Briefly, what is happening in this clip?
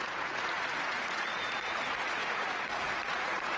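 Audience applauding: steady, continuous clapping that neither builds nor dies away.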